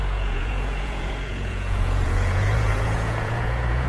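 A motor vehicle's engine running close by with a steady low hum, its noise swelling from about one and a half seconds in.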